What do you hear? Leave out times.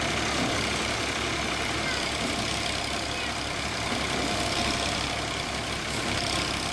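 Massey Ferguson 5245 tractor's diesel engine running steadily under load as it drives a Dashmesh paddy thresher, with the thresher's drum giving a steady whine and the rush of paddy straw being fed in and threshed.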